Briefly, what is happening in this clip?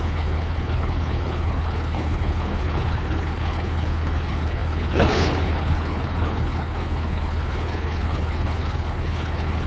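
Car driving through city traffic: a steady low road rumble.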